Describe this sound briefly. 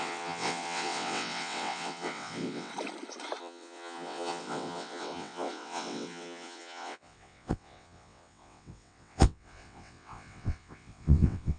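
Water splashing and churning from a swimmer doing front crawl, his arm strokes and kicks beating the surface.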